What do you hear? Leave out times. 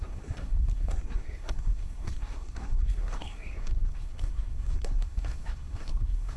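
Footsteps knocking irregularly on wooden boardwalk planks, over a steady low rumble.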